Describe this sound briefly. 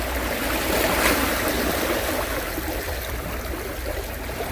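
Sea waves breaking and washing on the shore.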